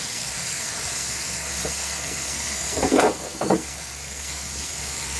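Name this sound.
water tap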